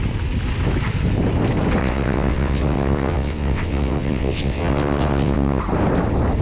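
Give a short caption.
Wind buffeting the microphone as a mountain bike rolls fast down a dirt and gravel trail, with steady tyre noise and scattered clicks and knocks from the bike over the bumps.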